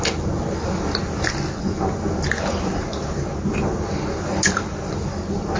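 A person chewing a mouthful of garlic bread, faint and close, with a few short crunchy clicks scattered through it; the sharpest comes a little under four and a half seconds in.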